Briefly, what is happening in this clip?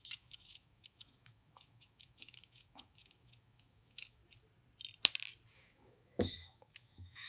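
Hex screwdriver turning the small screws that hold a scope rail onto an air rifle's receiver: light, scattered metal clicks and ticks of the driver tip and screws.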